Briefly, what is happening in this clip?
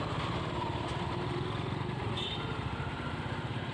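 Road traffic moving off at low speed: the small engines of motorcycles and an auto-rickshaw running, with cars among them.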